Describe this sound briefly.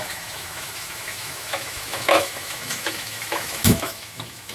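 Sharp clinks and knocks of a utensil on metal.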